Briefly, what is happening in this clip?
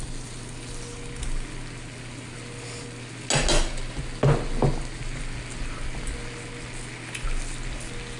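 Food sizzling on an electric hot pot and grill combo, a steady hiss with a low hum under it. Utensils click against the pot now and then.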